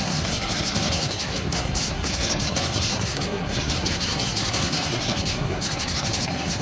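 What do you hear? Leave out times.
Folded cotton pad rubbing pastel powder onto paper: a faint, soft scrubbing.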